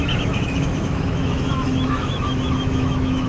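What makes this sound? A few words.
gull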